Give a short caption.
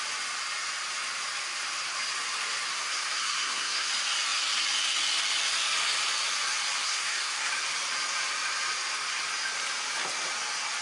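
Model railway train running on its track: a steady whirring hiss of the small locomotive motor and the wheels on the rails, swelling a little now and then as the train passes nearer.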